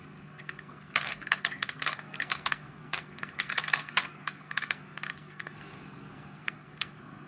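Helicopter Cube's plastic edge pieces clicking in quick, irregular runs as the edges are twisted to scramble the puzzle. The clicking is busiest from about half a second in until about five seconds in, then thins to a few soft clicks.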